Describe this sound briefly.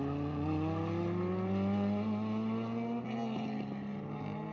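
A 1.6-litre class race car engine accelerating hard.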